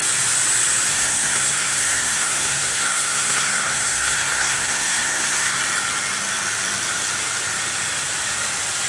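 Several 00 gauge model trains running on the layout at once: a steady hiss and whir from their electric motors and wheels on the rails.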